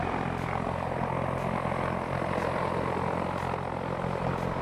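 Propeller aircraft engine running steadily close by: a loud, even engine drone with the rush of propeller wash.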